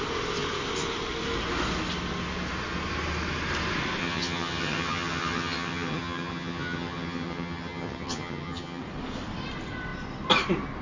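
People eating with their hands at a table: scattered small clicks and smacks of chewing and of food being picked from the plates over a steady background hiss, with a short cough-like throat sound about ten seconds in.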